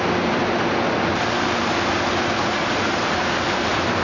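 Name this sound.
train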